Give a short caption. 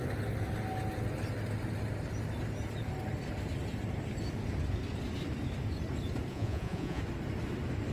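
Diesel locomotive of a narrow-gauge sugar-cane railway hauling a train of wagons, with a steady rumble of engine and wheels on the track throughout.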